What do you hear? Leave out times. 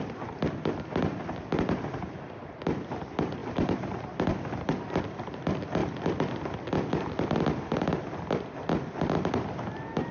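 Aerial fireworks shells bursting in rapid succession.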